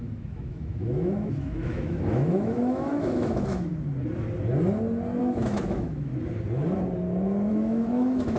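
Lamborghini Huracán's V10 engine revved three times while standing still, each rev climbing and then dropping back, the last one held high near the end before it falls away.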